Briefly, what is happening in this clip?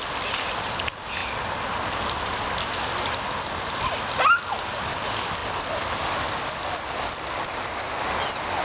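Water spraying from a slip 'n slide's sprinkler jets onto the wet plastic sheet and grass, a steady hiss.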